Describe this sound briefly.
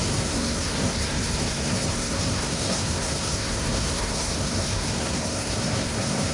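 Beef hamburger patties sizzling steadily in hot fat in a non-stick frying pan.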